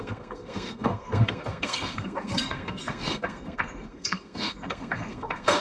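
A jack being pumped to lift a vehicle, with short clicks and knocks about twice a second.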